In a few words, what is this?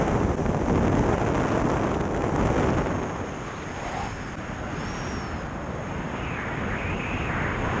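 wind noise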